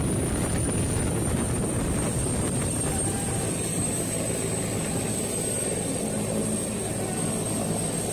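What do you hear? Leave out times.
Turbine helicopter hovering low and settling onto the pad, its rotor and engine running loud and steady.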